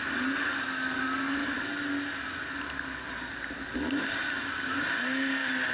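Motorcycle engine running at low speed in traffic, its note rising and falling with the throttle and climbing near the end, over a steady hiss.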